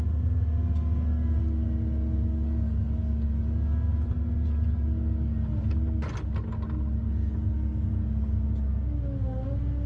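Cat 309 mini excavator's diesel engine and hydraulics running under digging load, heard from inside the cab, with the pitch shifting as the controls are worked and dipping briefly near the end. A quick series of clanks sounds about six seconds in.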